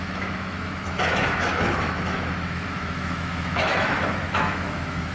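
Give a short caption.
Hitachi Zaxis-5G crawler excavator's diesel engine running steadily under working load.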